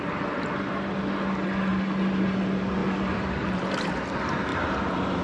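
Steady rush of shallow river water, with a constant low hum underneath.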